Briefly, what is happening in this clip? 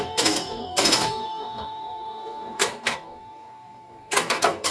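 Bally Little Joe electromechanical pinball machine in play: rapid bursts of clicking and clatter from its relays, switches and score reels. Its retrofitted door chimes ring two sustained notes that fade out.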